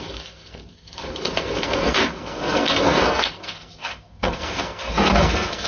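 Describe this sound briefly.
Loose plaster being pulled off an old brick wall by hand: repeated cracking, tearing and crumbling as the sheets break away, with debris dropping to the floor.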